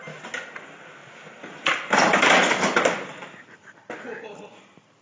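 A skateboard pop about two seconds in, then about a second of loud scraping and clattering as the board hits the metal picnic table and the skater falls onto concrete.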